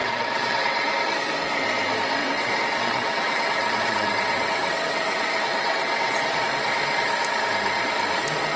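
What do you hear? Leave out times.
Electric motors and gearboxes of radio-controlled model construction machines, an excavator and a truck, running with a steady whine over a busy gear rattle.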